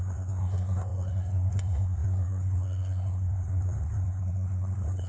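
A steady low motor hum, with a thin high steady insect drone above it and a few short faint chirps.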